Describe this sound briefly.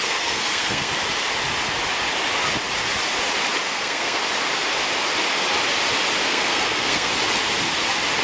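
Small ocean waves breaking and washing up the shore in a steady rush, with wind buffeting the microphone.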